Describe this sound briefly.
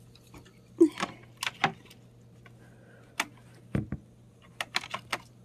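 Scattered light clicks, taps and scratches of baby raccoons scrabbling about on a doormat and doorsill.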